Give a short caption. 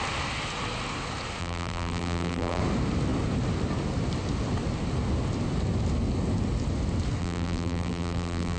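Heavy rain pouring.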